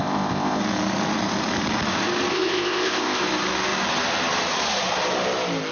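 Two pro mod drag cars held at high revs on the start line, then launching side by side at full throttle and running down the strip. Their engines are a loud, continuous blare with rising pitch, fading near the end as the cars pull away.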